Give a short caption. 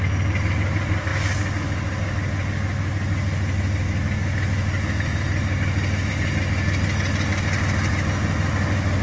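Diesel switching locomotive's engine running with a deep, steady rumble that grows gradually louder as the locomotive draws near.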